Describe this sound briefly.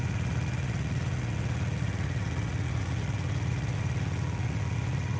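Kubota compact tractor's diesel engine running at a steady, even note as the tractor works the soil with its rear implement.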